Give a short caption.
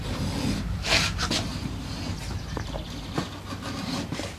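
A knife slicing through sheet vinyl flooring as its overhanging edge is trimmed along a wooden frame.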